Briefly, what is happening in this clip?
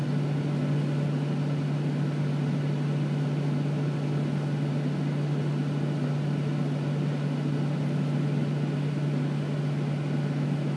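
Steady hum of a Boeing 737-800's air-conditioning and ventilation, heard inside the parked cabin before the engines start. It has one strong low steady tone.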